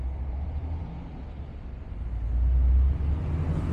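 Road traffic on the street alongside: a car's tyres and engine rumble, growing louder toward the end as it comes up close and passes.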